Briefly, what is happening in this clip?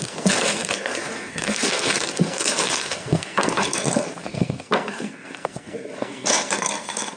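Thin clear plastic bag crinkling and rustling as it is handled and opened, with scattered sharp clicks.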